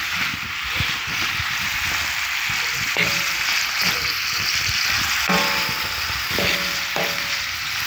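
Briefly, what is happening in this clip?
Diced meat sizzling in its juices on an iron sac griddle, a steady frying hiss throughout.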